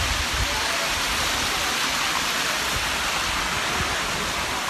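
Steady, even rushing of running water, like a stream or waterfall.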